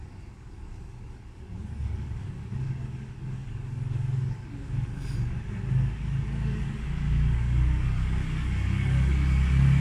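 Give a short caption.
A motor vehicle passing by.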